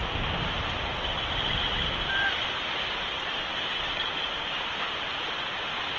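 Steady rushing outdoor background noise, without a clear event, on the nest camera's microphone. One short, faint chirp comes about two seconds in.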